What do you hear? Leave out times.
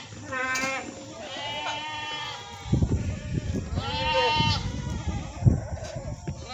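Goat bleating repeatedly.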